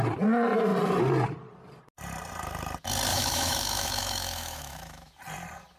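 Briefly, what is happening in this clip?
Male lion roaring in a run of short, grunting roars.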